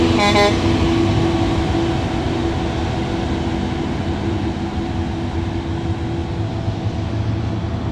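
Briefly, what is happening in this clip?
Rail track maintenance machine's engine running steadily as it moves away along the track.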